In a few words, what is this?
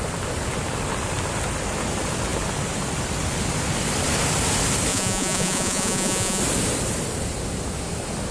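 ocean waves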